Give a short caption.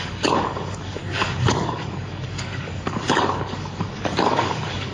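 Tennis rally.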